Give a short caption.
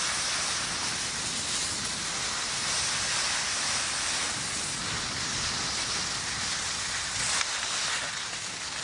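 Steady rushing noise of wind buffeting the microphone, mixed with the hiss of cross-country skis gliding over snow.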